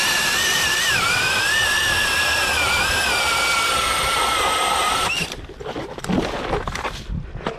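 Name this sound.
ice auger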